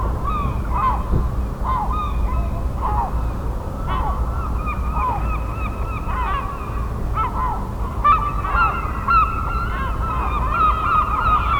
gager: hafen - the city, the country & me: harbour
recorded on landing stage in the port; seagulls and other busy birds
the city, the country & me: march 6, 2013
6 March 2013, ~17:00